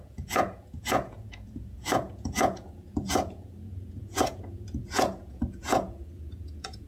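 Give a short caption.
Kitchen knife slicing a carrot into thin 0.2 cm strips on a wooden cutting board.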